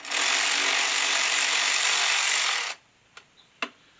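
Cordless electric ratchet (a WorkPro) backing out a 5/16-inch (8 mm) heater-box screw. The motor winds up quickly, runs steadily for about two and a half seconds, then stops suddenly. A couple of short clicks follow.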